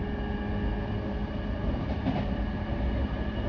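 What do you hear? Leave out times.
Interior running sound of a JR East E233-5000 series electric train at speed: the rumble of wheels on rail with steady tones from the train's drive.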